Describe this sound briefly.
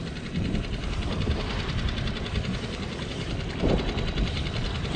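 Wind buffeting the microphone on open water, an uneven low rumble that swells and eases.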